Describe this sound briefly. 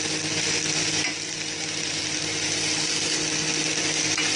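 Paneer cubes with capsicum and onion pieces sizzling in oil on a hot grill pan, with a few light spatula scrapes as the pieces are turned and a steady low hum underneath.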